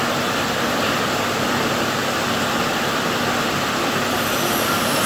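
Steady rushing mechanical background noise with a low hum underneath, even throughout; a faint high whistle slides down in pitch near the end.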